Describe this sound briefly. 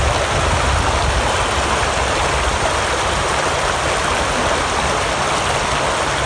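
Shallow creek water running over rocks in a riffle.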